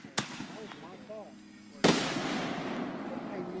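Fireworks going off: two sharp bangs less than half a second apart, then about two seconds in a louder burst followed by a long hiss that slowly fades.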